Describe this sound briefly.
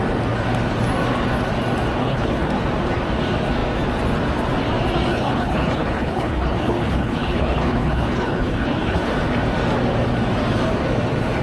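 Steady hubbub of a crowd talking and walking on a busy metro platform, with a low steady hum underneath.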